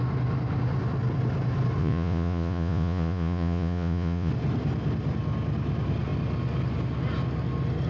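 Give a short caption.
Diesel locomotive's engine running steadily, a loud low drone that stays level throughout.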